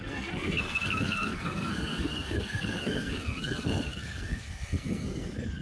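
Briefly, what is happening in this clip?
Electric motor whine of an FTX Kanyon RC crawler driving through shallow floodwater.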